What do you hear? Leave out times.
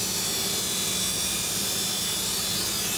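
Steel knife blades being ground on motor-driven grinding wheels: a steady, harsh grinding over the hum of belt-driven workshop machinery.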